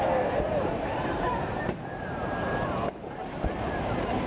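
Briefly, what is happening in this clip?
Fireworks going off in a series of bangs, with a crowd of spectators talking close by throughout.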